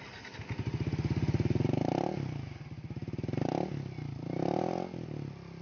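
Yamaha NMAX single-cylinder scooter engine running through an SKR aftermarket exhaust, revved in one long rise and then a few shorter throttle blips. The rev check is on the harsh exhaust note the owner complained of, which the exhaust maker judges to be fairly mellow after all.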